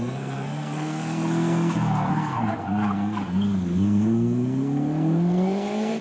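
Subaru Impreza WRX STI's turbocharged flat-four boxer engine revving hard as the car drifts out of a hairpin and accelerates away, with tyres skidding. The revs rise, drop briefly about one and a half seconds in, then climb again to the loudest point near the end.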